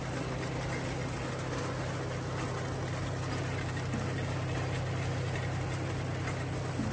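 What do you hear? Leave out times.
Tractor-drawn potato harvester working: a steady tractor engine hum under the running harvester.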